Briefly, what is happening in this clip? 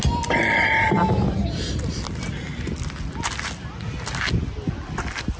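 Park ambience.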